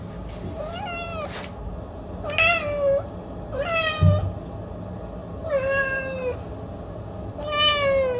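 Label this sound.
cat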